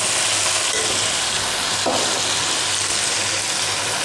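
Chicken with tomatoes and chopped green chillies sizzling in hot oil in a metal pot, stirred with a metal ladle that knocks against the pot twice, about one and two seconds in.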